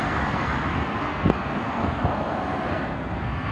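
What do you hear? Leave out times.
Airliners passing low overhead one after another.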